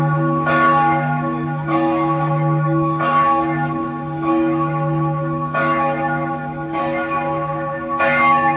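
Church bells ringing: a deep, sustained hum with fresh strikes about every second and a quarter, the tones overlapping and ringing on between strikes.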